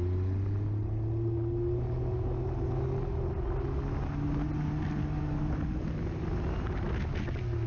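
Daihatsu Mira's engine running at steady, fairly high revs, heard from on board the car as it laps a dirt track, with a brief dip and pick-up in revs near the end.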